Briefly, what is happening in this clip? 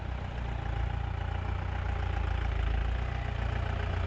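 Engines of off-road 4x4s running at low speed as they climb a dirt trail, a steady low engine sound.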